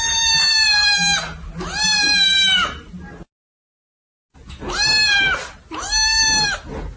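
A cat meowing four times in long, drawn-out meows that come in two pairs.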